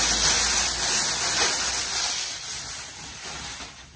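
Paper food wrap rustling as hands unwrap it from around takeout food; the rustle fades away near the end.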